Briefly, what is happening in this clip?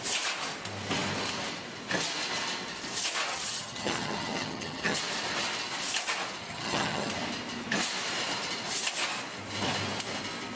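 Automatic wire mesh welding machine running through its welding cycle.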